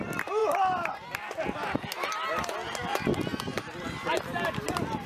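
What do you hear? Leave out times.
Voices of sideline spectators and young players shouting and calling out over one another, none of it clear speech, with scattered sharp clicks.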